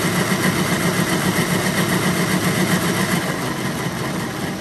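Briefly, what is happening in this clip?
Lego Technic motor driving a plastic twin-cam engine model and gearbox, a steady whir of plastic gears and moving parts.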